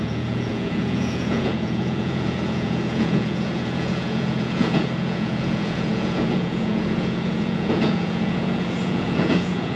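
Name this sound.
diesel train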